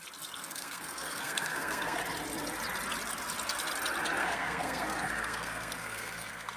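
Water running from a stone fountain's brass tap and splashing steadily onto the stone below.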